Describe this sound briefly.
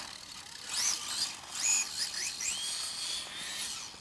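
Radio-controlled cars running on asphalt, their motors whining and gliding up and down in pitch as they speed up, slow and pass.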